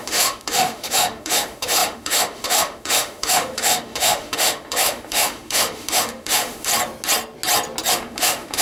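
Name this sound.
metal file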